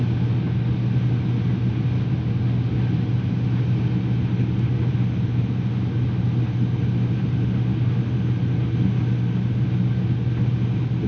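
Case IH Axial-Flow combine running steadily while harvesting soybeans, heard from inside the cab as an even low drone.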